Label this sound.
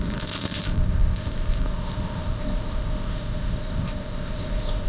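chicken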